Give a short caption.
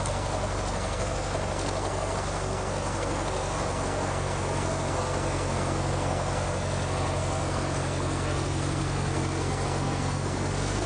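Citabria's engine and propeller heard from inside the cabin, running steadily.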